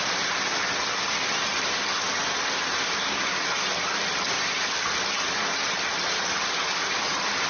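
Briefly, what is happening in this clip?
Steady, even rushing hiss with no distinct events, like running water or rain.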